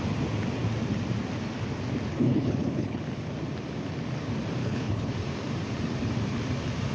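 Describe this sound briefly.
Floodwater rushing along a street channel, a steady loud rumble, with vehicles splashing through the flood.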